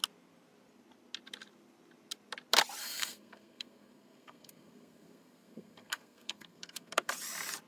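Bosch cordless driver with a T15 Torx bit briefly spinning screws out of a plastic mirror shroud: two short whirs about four seconds apart. Small clicks of the bit and the plastic come in between.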